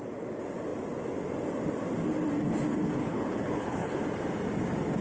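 Class 158 diesel multiple unit running into the platform, its diesel engine drone and the rumble of its wheels on the rails growing louder as it draws alongside.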